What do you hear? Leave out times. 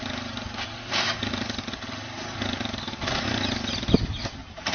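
Auto-rickshaw's small engine running, revving up and down unevenly, with a few sharp knocks.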